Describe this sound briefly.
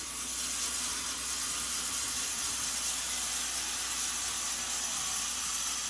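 Sawmill saw running and cutting coconut wood: a steady machine noise with sawing.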